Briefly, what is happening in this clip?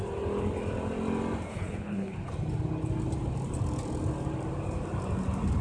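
Car engine and tyre noise on a wet track, heard inside the cabin.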